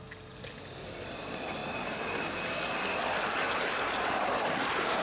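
Heljan Class 128 OO gauge model parcels DMU running along the track with two coaches in tow: motor whir and wheels rumbling on the rails, growing steadily louder as it comes closer. A few light clicks come just as it sets off.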